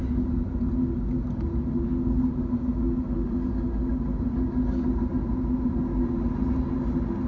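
Freight train cars rolling past on the rails, a steady low rumble with a steady hum over it and a few faint clicks.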